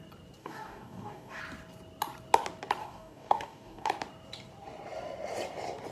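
Close-miked mukbang eating sounds: several sharp clicks and taps of chopsticks and a plastic container, then slurping as soup is drunk from the container near the end. A cat meows briefly about half a second in.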